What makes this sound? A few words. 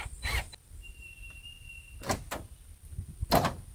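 door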